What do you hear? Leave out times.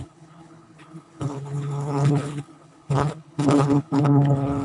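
Wild forest honey bees buzzing in a steady swarm close around, with single bees passing by in rising and falling whines. There are a few sharp knocks.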